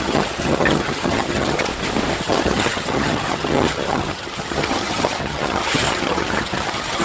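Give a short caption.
Wind rumbling on the microphone, with irregular rustling and scraping as a fabric ice fishing tent is dragged across the snow over a hole in the ice.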